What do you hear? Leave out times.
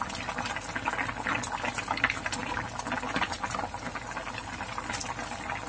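A black slotted ladle scooping and stirring thick, chunky red stew in a frying pan: faint wet sloshing and bubbling, with small irregular clicks of the ladle against the pan.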